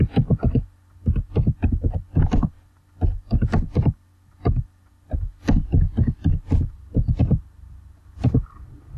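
Typing on a computer keyboard: quick, irregular runs of key clicks in bursts, with short pauses between words, over a faint steady low hum.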